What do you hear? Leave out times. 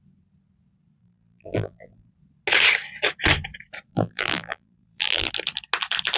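Clear plastic packaging of sticker sheets and sticky-note tabs crinkling and rustling as it is handled, in several bursts with sharp clicks and taps.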